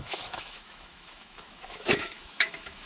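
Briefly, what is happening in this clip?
Steady hiss of outdoor ambience.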